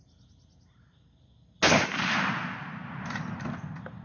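A single shot from a Mossberg model 4725 CA lever-action .30-30 rifle about two seconds in, its report fading over about a second. Three sharp clicks follow, the rifle's lever being worked to eject and chamber the next round.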